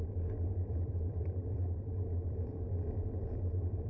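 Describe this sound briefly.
Steady wind rumble on a moving bicycle-mounted action camera's microphone, with road noise from the ride. The sound is deep and continuous, with a faint steady hum higher up.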